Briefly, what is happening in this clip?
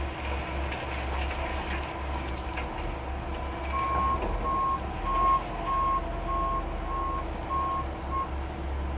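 Volvo wheel loader's diesel engine running steadily as a low rumble.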